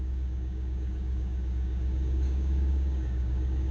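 Holden Commodore SS ute's LS V8 idling steadily with a deep exhaust rumble, just after start-up. The exhaust runs a free-flowing decat pipe in place of the catalytic converters.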